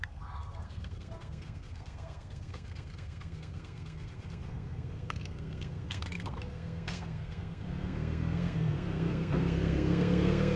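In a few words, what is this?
rooster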